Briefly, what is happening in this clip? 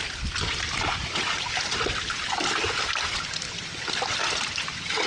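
A mass of live fish thrashing in the shallow water of a pulled-in net, with hands plunging in among them: a steady, irregular run of splashes and wet slaps.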